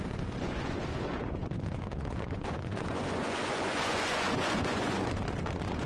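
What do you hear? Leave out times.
Loud freefall airstream buffeting a camera's microphone during a skydive.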